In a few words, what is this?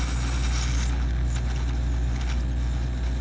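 hot air station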